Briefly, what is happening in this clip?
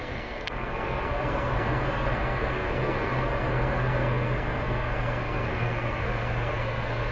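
Steady jet engine noise of an airliner taking off from a wet runway and climbing away.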